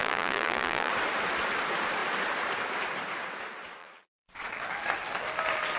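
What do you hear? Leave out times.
Applause from a crowd clapping.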